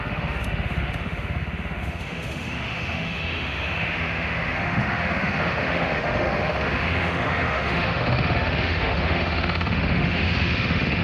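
CH-148 Cyclone helicopter's main rotor beating rapidly over the whine of its twin turboshaft engines as it hovers low and moves toward the camera, getting gradually louder.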